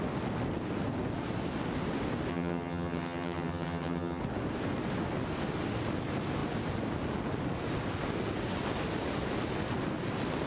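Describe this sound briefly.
Steady rush of wind buffeting an action camera's microphone as a skier descends a groomed run at speed.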